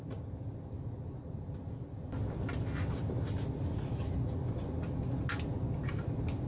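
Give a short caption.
Scattered sharp clicks and light plastic knocks of hands fitting a new steam tank and its fittings into a whole-home steam humidifier cabinet.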